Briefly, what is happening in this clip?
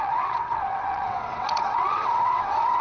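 Axial SCX10 II RC crawler's electric motor and drivetrain whining, heard onboard, rising and falling in pitch as the throttle is worked while the truck crawls over leaf litter and roots.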